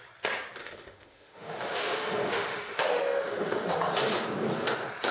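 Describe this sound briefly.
Skateboard on concrete.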